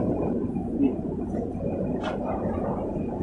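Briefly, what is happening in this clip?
Light clicks and knocks of a truck's cylindrical air filter element being pushed and seated into its metal air cleaner housing, over a steady background rumble.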